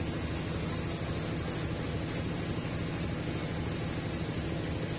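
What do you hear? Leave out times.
Mobile rice threshing machine running steadily under load as rice sheaves are fed into it: a constant engine drone with a continuous rushing noise from the threshing drum over it.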